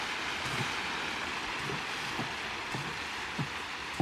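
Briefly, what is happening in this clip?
Dense, steady splashing of a pond crowded with catfish fingerlings thrashing at the surface as pellet feed is scattered over them.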